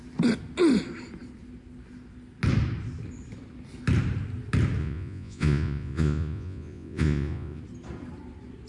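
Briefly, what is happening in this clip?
Basketball bouncing on a hardwood gym floor, each bounce booming through the large hall.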